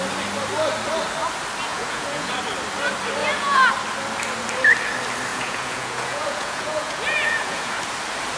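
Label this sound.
crowd shouting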